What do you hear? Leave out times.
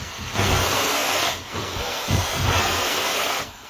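Wind gusting.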